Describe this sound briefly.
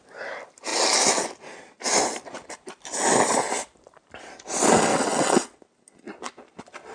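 Cup ramen noodles being slurped up in about five long, loud sucks.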